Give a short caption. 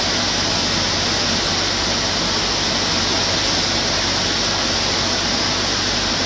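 Steady, loud rushing air noise from dyno cell cooling fans, with a faint low hum underneath.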